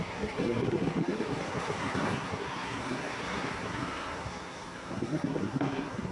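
Wind rumbling and buffeting on the microphone, with a passing vehicle whose hiss swells and fades in the middle. A short knock comes near the end.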